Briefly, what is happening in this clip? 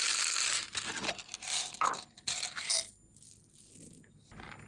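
Hands handling a zippered vinyl pouch and small beads.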